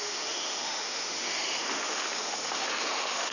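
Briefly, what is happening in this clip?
Outdoor forest ambience: a steady high-pitched hiss.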